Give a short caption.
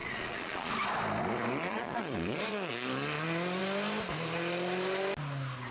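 Rally car engines at full throttle, the revs rising and falling repeatedly through lifts and gear changes.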